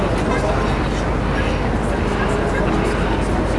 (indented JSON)
{
  "title": "Bahnhofsbrücke, Kiel, Deutschland - Street life",
  "date": "2017-08-05 11:28:00",
  "description": "Summer street life at the pedestrian area at the harbour, people walking and talking, cries of seagulls. iPhone 6s Plus with Shure Motiv MV88 microphone in 120° stereo mode.",
  "latitude": "54.32",
  "longitude": "10.13",
  "altitude": "2",
  "timezone": "Europe/Berlin"
}